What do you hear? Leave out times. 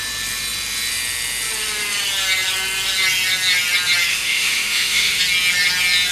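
Dremel rotary tool spinning up and running at high speed, its bit taking the sharp edges off a leather holster blank.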